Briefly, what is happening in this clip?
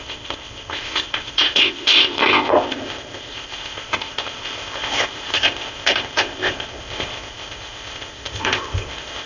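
Benchtop band saw running and cutting oak: a steady motor tone under a dense, bright cutting hiss.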